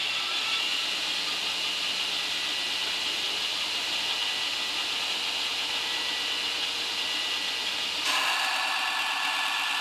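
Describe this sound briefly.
Belt grinder running a coarse 36-grit belt, grinding a steel knife blank to hog off material while profiling the blade.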